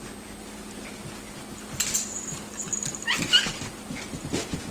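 Shetland sheepdog and Maine Coon cat play-fighting: scattered scuffles and soft thuds of paws on carpet from about two seconds in, with a short high-pitched yelp from one of the animals about three and a half seconds in.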